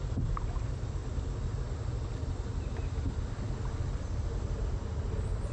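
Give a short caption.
Wind rumbling on the microphone of a camera mounted on a kayak gliding on calm river water, with a faint insect buzz from the trees.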